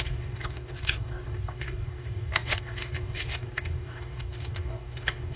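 Small paper cards and cut-outs being flicked through and shuffled in a clear plastic organizer tray: scattered light clicks and paper rustling, with a few sharper taps about two and a half seconds in and one near the end, over a steady low hum.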